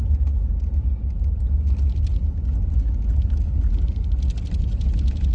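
Strong, uneven low rumble of wind buffeting the microphone in a snowstorm, with scattered faint ticks that are thickest near the end.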